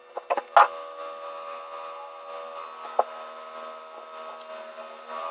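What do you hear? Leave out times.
Short separate bursts of a power drill and hand-tool clatter while ceiling hangers are being fixed.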